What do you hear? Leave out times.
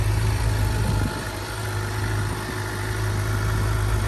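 2019 Suzuki GSX-R 750's inline-four engine idling steadily with an M4 full exhaust fitted.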